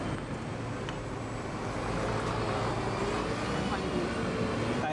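Engine of a double-decker bus running close by, over steady city street traffic.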